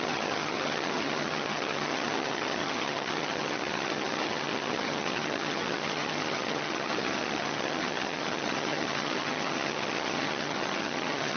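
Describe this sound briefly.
The Niagara River's Class 6 whitewater rapids make a loud, steady rush of churning, breaking water.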